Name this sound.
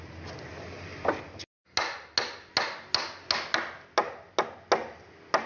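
hammer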